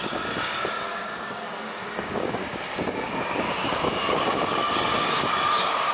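Boeing 757 jet engines running as the freighter rolls along the runway, a steady rumble with a whine that rises from about two and a half seconds in.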